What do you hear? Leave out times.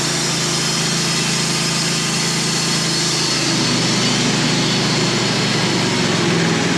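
Wood-Mizer LT15 band sawmill running steadily, a low machine note under a dense hiss.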